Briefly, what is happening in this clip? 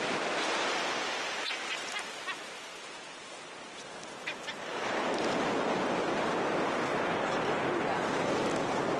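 Ocean surf breaking on a sandy beach.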